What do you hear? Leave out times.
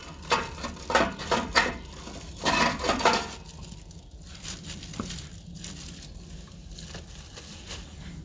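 Plastic wrapping crinkling, with light metal clinks, as plastic-wrapped metal flue pipe sections are pulled out of a wood stove's oven compartment and set down.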